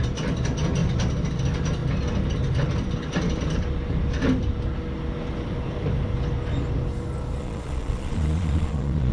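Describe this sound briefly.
Forklift backing up.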